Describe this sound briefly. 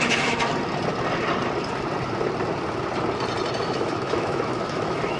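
Steam-powered sawmill at work: the log carriage runs on its rail track past the circular saw, giving a steady noisy rumble.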